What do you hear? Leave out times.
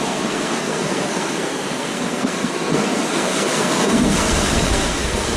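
Ocean surf breaking and washing over rocks, a steady rushing mixed with wind on the microphone.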